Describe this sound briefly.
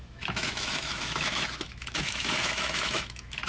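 Plastic snack wrappers crinkling and rustling as packaged snacks are handled, with small knocks and clicks of packages against clear plastic bins.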